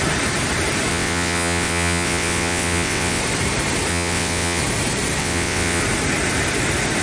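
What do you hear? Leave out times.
Rhine Falls waterfall: a steady, loud rush of whitewater pouring over the rocks, with no change in pitch or rhythm.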